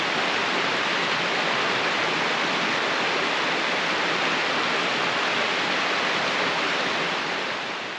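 Small mountain stream splashing down rocky cascades: a steady rush of water that fades out near the end.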